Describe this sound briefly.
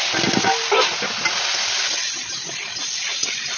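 Leafy greens hitting hot oil in an iron kadai.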